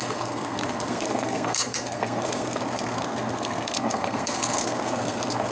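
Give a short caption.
A pot of stew bubbling at a steady simmer.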